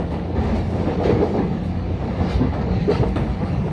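Running sound inside the motor car of a renewed JR Kyushu 811 series electric train: a steady low hum from the running gear over the rumble of wheels on rail, with a few clacks over rail joints.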